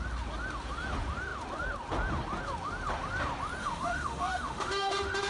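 Fire engine siren on a fast rising-and-falling yelp, about three sweeps a second, over a low rumble. A second, steady horn-like tone joins it near the end.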